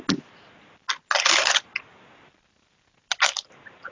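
Background noise coming through a video call from another participant's unmuted phone: a few sharp clicks, a short burst of noise about one and a half seconds in, and more clicks near the end.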